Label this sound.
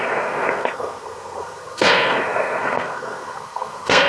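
fireworks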